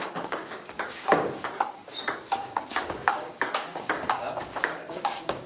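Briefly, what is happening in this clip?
Table tennis rallies: the ball clicking off the bats and bouncing on the table in quick succession, several rallies with short pauses between points.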